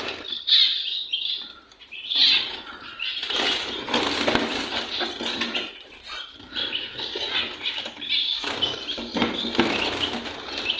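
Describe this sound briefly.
Cage birds beating their wings in repeated, irregular flurries inside a wire-mesh aviary cage as a hand reaches in to put food in.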